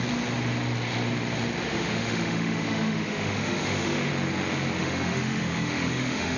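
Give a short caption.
Heavily modified diesel sport-class pulling truck under full throttle, dragging a weight-transfer sled: a loud, steady engine note held at near-constant pitch, with black smoke pouring from its exhaust stack.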